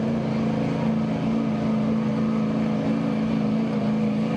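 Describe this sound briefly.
GMC Sierra's Duramax turbodiesel V8 at full throttle, hauling a weight-transfer pulling sled.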